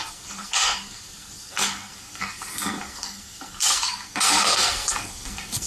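Several sharp, irregular plastic clacks and knocks as toy race cars are handled and set down on a cardboard track and a tiled floor.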